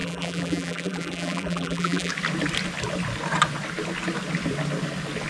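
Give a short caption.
Steady trickle of running water.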